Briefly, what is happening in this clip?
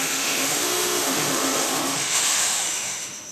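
Hammer drill boring into a plastered masonry wall.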